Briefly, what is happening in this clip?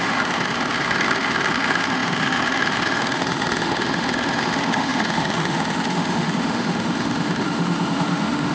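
Wilesco D9 model steam engine running steadily, its flywheel turning and driving the belt-driven M56 workshop models, heard as a steady hiss and whir.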